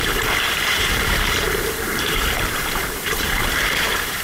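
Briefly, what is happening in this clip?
Kayak paddle strokes through choppy sea water.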